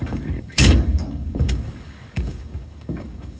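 Footsteps on the plank decking of a gangway down to a dock, a step about every two-thirds of a second, the heaviest one a little over half a second in.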